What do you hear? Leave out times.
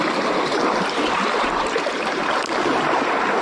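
Small sea waves washing and splashing against the rocks at the water's edge, a steady wash.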